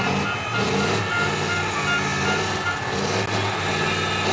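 Race truck's big diesel engine revving up and down during a smoky burnout, its pitch rising and falling every second or so.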